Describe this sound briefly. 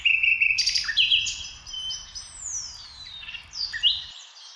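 Songbirds singing.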